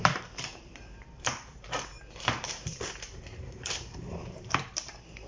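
Pizza-cutter wheel rolling through raw dough in a metal baking tray, cutting it into pieces, heard as irregular sharp clicks and taps every half second or so.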